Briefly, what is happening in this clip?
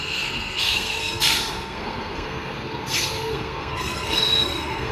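An Indian Railways WAP-7 electric locomotive and its passenger coaches passing close by, with wheels clicking over rail joints and a steady whine over the rolling noise.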